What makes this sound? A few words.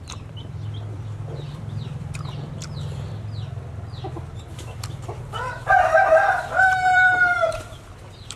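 rooster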